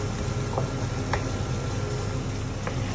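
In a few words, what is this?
stirring food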